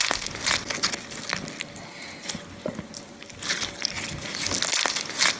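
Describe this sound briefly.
Clear slime being squeezed and stretched by hand, giving irregular crackling, crunching clicks.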